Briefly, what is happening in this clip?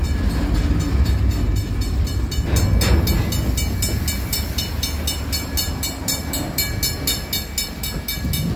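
Empty covered hopper cars of a freight train rolling past.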